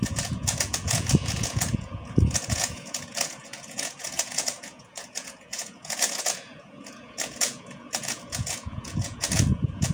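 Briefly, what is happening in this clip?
A plastic 3x3 speedcube being turned fast by hand.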